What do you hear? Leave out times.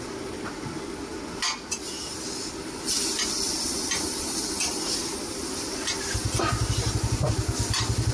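Uthapam frying on a hot iron griddle, sizzling in stretches, with repeated sharp clinks and scrapes of a metal spatula on the pan.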